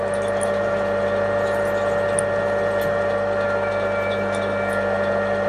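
Metal lathe running steadily while a twist drill in the tailstock feeds into a spinning brass pump body in the chuck: an even motor and gear hum with a few faint ticks from the cut.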